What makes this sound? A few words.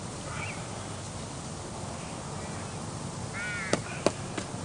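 crow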